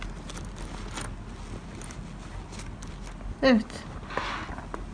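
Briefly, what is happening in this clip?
Handling noise from a crocheted cord handbag being turned and shifted by hand.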